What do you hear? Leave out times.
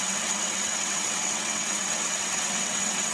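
Chester DB10 metal lathe running steadily, its chuck spinning, with a steady hum and a high whine.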